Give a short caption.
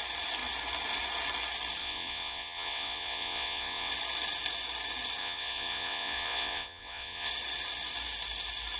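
Homebuilt 80-metre regenerative receiver built with 2N2222 transistors, heard through a speaker: steady band hiss and static with a high whistle that slides up and down in pitch as the knob is turned.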